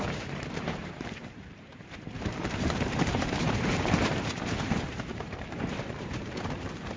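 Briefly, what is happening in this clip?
Strong wind buffeting an MSR tent, heard from inside: the nylon walls and fly flap and snap against the flexing pole frame.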